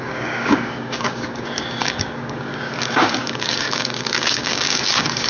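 Cellophane shrink wrap crinkling and tearing as it is stripped off a trading card box. It starts faint with a few small clicks, gives a sharp crackle about two and a half seconds in, then crinkles densely after that.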